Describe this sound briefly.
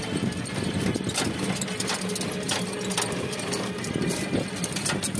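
A small vehicle riding along a rough road: its motor hums steadily under a rattle of irregular clicks and knocks from the body jolting over the surface.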